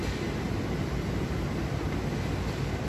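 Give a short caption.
Steady mechanical rumble with a hiss, like a machine running in the workshop, with a few faint light knocks of metal parts being handled.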